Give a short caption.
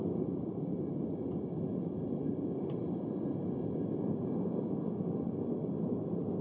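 Gas burner of a small foundry furnace running with a steady roar while brass melts in the crucible. A few faint clicks of a steel rod against the crucible come through now and then.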